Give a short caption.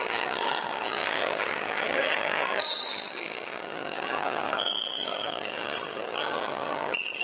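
Crowd chatter and calling voices echoing in a large gymnasium during a wrestling bout.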